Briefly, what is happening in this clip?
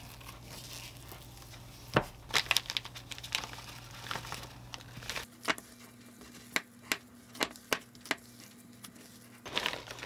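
Food-prep handling sounds: roasted sweet potato being mashed by gloved hands in a glass bowl, with plastic crinkling and scattered light taps and clicks.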